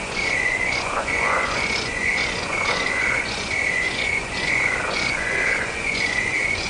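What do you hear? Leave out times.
A night pond chorus: crickets chirping in a steady, even pulse throughout.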